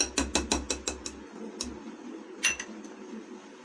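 A hand beats thick ground-lentil (dal) batter in a glass bowl, a quick run of wet slaps and taps against the glass, about six a second, for roughly a second and a half. A single ringing clink follows near the end, a steel spoon set down in a small glass bowl.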